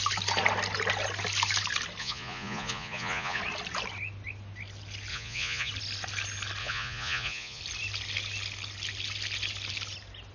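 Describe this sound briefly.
Rice being washed in a large aluminium pot: water pouring and splashing in several loud spells, swishing as the grains are rubbed by hand, and the starchy rinse water poured off onto the ground. Birds chirp in the quieter pauses.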